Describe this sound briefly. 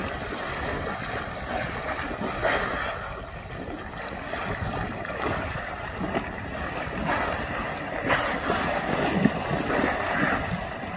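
Small waves lapping and sloshing close by, with wind buffeting the microphone. The wash rises and falls unevenly, with a couple of brief sharp sounds.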